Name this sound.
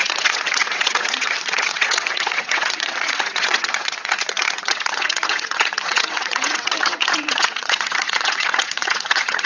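applause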